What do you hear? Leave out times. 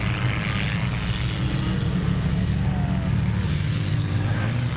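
Engines of a pack of old cars racing together around a dirt track, a loud steady rumble.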